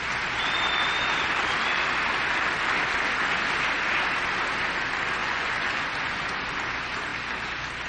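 Audience applauding, building quickly at the start and tapering slowly towards the end.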